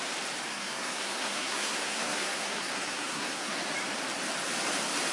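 Steady, faint wash of sea surf on a rocky cove.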